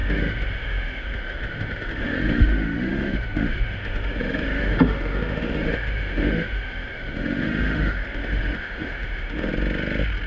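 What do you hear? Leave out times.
2018 KTM EXC 300 TPI single-cylinder two-stroke enduro engine revving up and down repeatedly while riding rough ground, with frequent knocks and clatter from the bike over the terrain.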